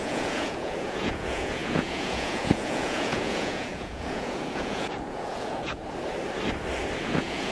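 Steady rushing noise that swells and eases slowly, with a few short faint clicks scattered through it.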